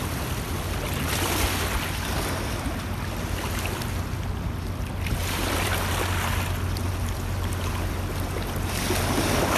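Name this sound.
waves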